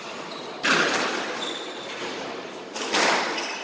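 Squash rally: two sharp hits of the ball by racket and wall, about two seconds apart, each echoing around the court, with short squeaks of shoes on the wooden floor between them.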